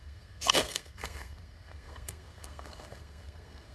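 Paper birch bark being handled and worked with a knife: one short scraping rustle about a second in, then a few faint ticks and crinkles of the dry bark.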